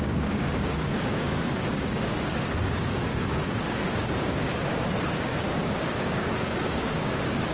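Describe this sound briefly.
Heavy rain falling steadily, with thunder rumbling several times.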